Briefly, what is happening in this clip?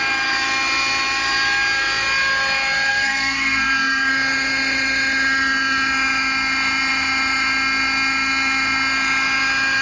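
Radio-controlled model helicopter spooling up for take-off.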